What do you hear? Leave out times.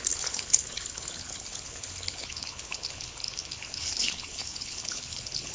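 Thick creamy chicken gravy simmering in a wok, with soft bubbling and small scattered pops and crackles.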